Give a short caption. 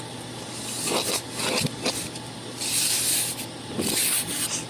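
A hand rolling and pressing Play-Doh on a hard tabletop: soft rubbing and scraping.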